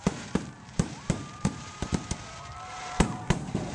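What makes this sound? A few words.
fireworks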